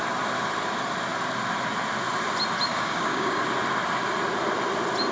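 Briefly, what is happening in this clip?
New Holland TX64 Plus combine harvester running steadily while harvesting barley, a continuous even machine drone.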